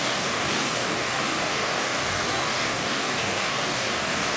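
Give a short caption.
Waterfall rushing steadily.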